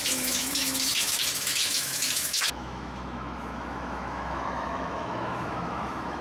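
Water running with a loud hiss for about three seconds, then an abrupt change to a quieter, steady rushing noise with a low hum underneath.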